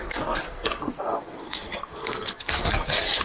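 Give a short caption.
Boots and hands scraping and crunching on rock and loose stones while scrambling up a steep rocky slope: irregular clicks and scrapes.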